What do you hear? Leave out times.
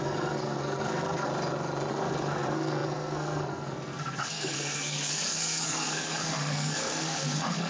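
NKR-100MPA underground drill rig running on compressed air: a steady mechanical drone under a loud hiss of air.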